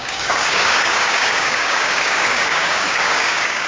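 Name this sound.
applause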